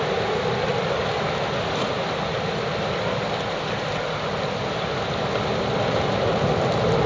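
Air from a stone-weighted bellows blowing through a blacksmith's forge fire: a steady rushing hiss that grows slightly louder, with crackling in the last few seconds.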